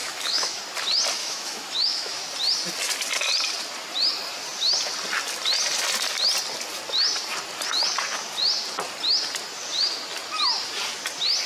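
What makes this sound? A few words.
chirping call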